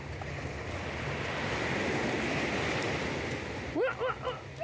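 Small waves washing up and back on a sandy beach, swelling and easing, with wind on the microphone. About four seconds in, a quick run of four or five short, rising cries cuts in over the wash.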